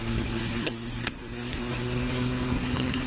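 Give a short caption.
Suzuki GSX-R1000's inline-four engine running at cruising revs.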